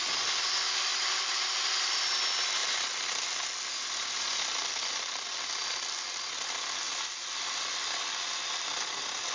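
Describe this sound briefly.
Ryobi 40-volt battery-powered electric chainsaw cutting into a dead log.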